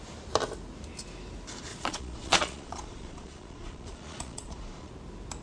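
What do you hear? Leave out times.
Handling noise close to the microphone: a few sharp clicks and knocks.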